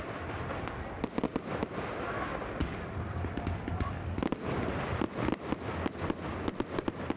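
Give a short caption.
Fireworks display: a rapid, uneven series of bangs and crackles from aerial shell bursts and ground-fired effects.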